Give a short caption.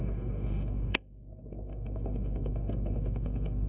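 Olympus SZ-30MR compact camera's zoom lens motor, picked up by its built-in microphone.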